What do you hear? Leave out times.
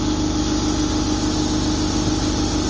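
Glass bead blasting inside a sandblast cabinet: a steady hiss of compressed air and bead media hitting a steel speaker box, over a constant motor hum from the blasting setup. The air compressor is keeping up under full blasting.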